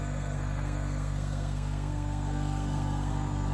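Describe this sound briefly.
Kubota compact tractor's diesel engine running steadily as it moves a load on its front-loader forks.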